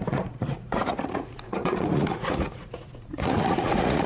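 Small oak boxes and the containers inside them being handled in a wooden camp kitchen box: a run of irregular wooden knocks and clatter, with a longer scrape of wood sliding on wood about three and a half seconds in.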